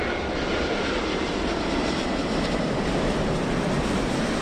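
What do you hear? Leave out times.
Airbus A380's four Rolls-Royce Trent 900 turbofans on final approach.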